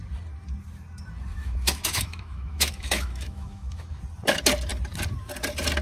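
Irregular clicks and knocks, some in quick clusters of two or three, over a steady low rumble.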